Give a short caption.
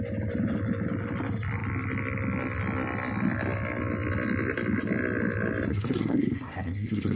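Dirt bike engines on a trail.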